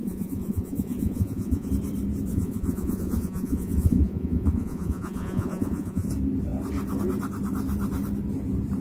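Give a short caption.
Coloured pencil scratching on paper in repeated shading strokes, over a steady low hum.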